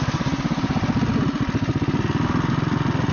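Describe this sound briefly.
196cc single-cylinder four-stroke engine of a Coleman B200RSV mini bike running continuously, its speed shifting a little now and then.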